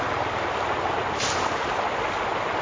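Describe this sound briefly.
A few sharp knife chops into leafy branches.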